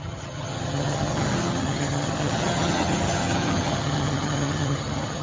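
Car engine revved up from idle, held at higher revs for a few seconds, then dropping back toward idle about five seconds in, heard close to its exhaust pipe.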